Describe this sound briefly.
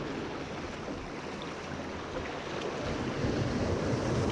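Surf washing and breaking over jetty rocks, with wind buffeting the microphone.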